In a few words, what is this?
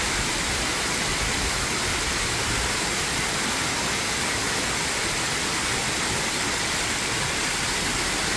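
stream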